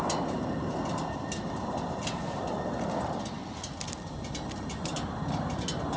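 Low droning rumble of a propeller aircraft flying past below and some distance away, swelling and fading slightly. Scattered sharp little clicks run through it.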